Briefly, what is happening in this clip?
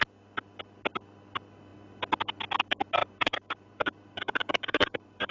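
Crackling static: irregular clusters of sharp clicks and crackles over a faint steady low hum.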